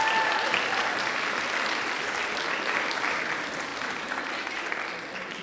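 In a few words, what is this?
applause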